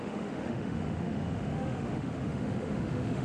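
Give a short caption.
Electric multiple unit trains running, their traction motors whining in gliding pitches over a steady rolling rumble.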